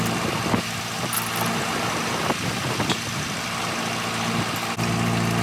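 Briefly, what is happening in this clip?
Backhoe's diesel engine idling steadily.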